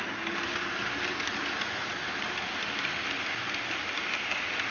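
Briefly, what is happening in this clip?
HO scale model freight train rolling past, a kitbashed Reading N-1 2-8-8-0 locomotive built from a Proto 2000 2-8-8-2 pulling boxcars and hoppers: a steady rolling rush of wheels on the rails with many fine clicks at the rail joints.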